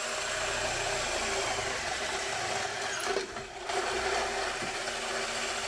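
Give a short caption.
Cordless drill running under load, its 9 mm bit boring through aluminium roof-rack panel.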